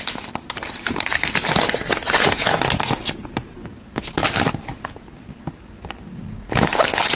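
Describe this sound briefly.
Kinder Joy egg packaging crinkling and tearing as it is handled and opened.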